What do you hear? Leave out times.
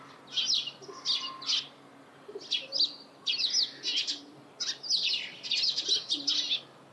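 Eurasian tree sparrows and white-cheeked starlings calling: many short, high chirps in quick runs, one burst after another with brief pauses.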